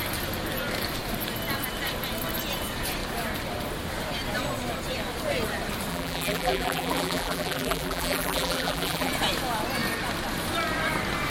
HSR Zuoying Station, Taiwan - In the station hall
In the station hall, trunk